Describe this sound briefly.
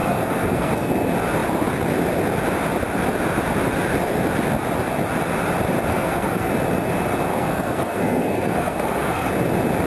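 Steady drone of the Skyhunter 1.8m RC plane's electric motor and propeller mixed with wind rush, picked up by a camera mounted on the plane in flight.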